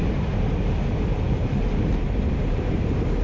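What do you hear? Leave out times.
Steady wind rush over a handlebar-mounted action camera's microphone, with tyre noise from a bicycle rolling fast on pavement.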